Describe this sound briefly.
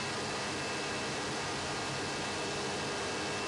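Rolls-Royce Pegasus turbofan of a two-seat Royal Navy Harrier jump-jet running hard.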